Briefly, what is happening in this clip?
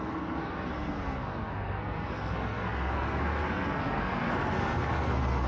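Road traffic on a multi-lane road.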